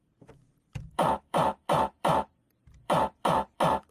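A short, punchy sampled top kick drum, high-pass filtered at about 300–400 Hz so its low end is cut away, played back solo through studio speakers and picked up by a microphone. Two runs of four quick hits, each a short falling thump with a thin, bass-less body.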